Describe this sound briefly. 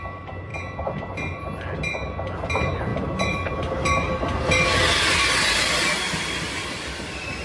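Metra commuter train arriving at the station.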